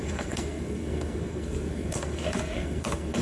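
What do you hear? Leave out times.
Slow, uneven typing on a Dell laptop keyboard: single keystrokes spaced apart.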